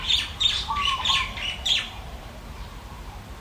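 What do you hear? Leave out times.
Birds calling.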